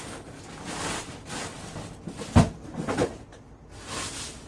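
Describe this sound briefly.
Rustling and scattered knocks of someone rummaging through laundry at a front-loading washing machine. A few sharp thuds stand out.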